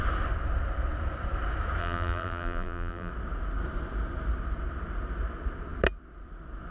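Wind rushing over the action camera's microphone on a paraglider climbing under winch tow: a steady low rumble with hiss. One sharp click about five and a half seconds in, after which the noise is a little quieter.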